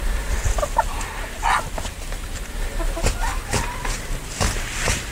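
A young rooster and a drake fighting. Two short clucking calls come about a second in, then several sharp slaps as the birds scuffle, all faint.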